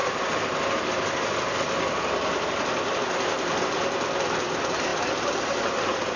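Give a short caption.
Road roller's diesel engine running steadily under way.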